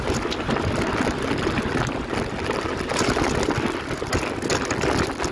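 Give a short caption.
Mountain bike rolling over a rough dirt track.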